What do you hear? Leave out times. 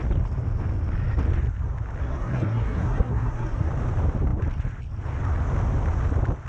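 Heavy wind buffeting on the camera microphone of a skier moving fast downhill, over the hiss and scrape of skis carving on packed snow. The rush dips briefly a few times, around the turns.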